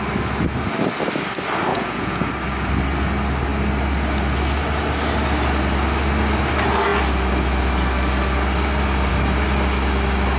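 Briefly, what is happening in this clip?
Caterpillar 320CL long-reach excavator's diesel engine running steadily under working load.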